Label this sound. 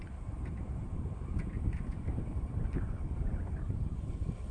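vehicle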